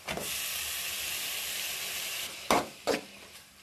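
Chopped tomatoes dropped into hot oil with frying onions and green chillies: a loud sizzle flares up just after the start and stops after about two seconds. Two sharp knocks follow, about half a second apart.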